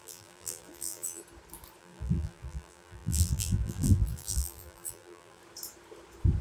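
Small steel miniature kitchen utensils being handled: scattered light clinks and rattles in two clusters, with a few dull bumps in between.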